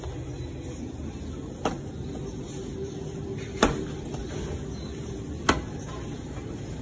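Pizza dough slapped down onto a floured wooden board by hand as it is stretched, four sharp slaps about two seconds apart, over a low steady background hum.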